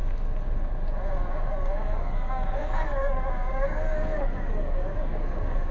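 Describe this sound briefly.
Brushless motor of a Furitek Fury Wagon 1/18-scale RC rock crawler whining as it drives, the pitch wavering up and down with the throttle.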